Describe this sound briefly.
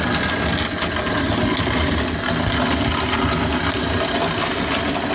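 00 gauge model train running along the layout's track: a steady running noise with frequent small clicks from the wheels on the rails.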